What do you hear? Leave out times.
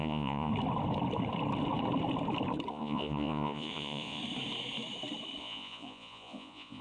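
Scuba diver breathing through a regulator, heard underwater: a short hissing inhale.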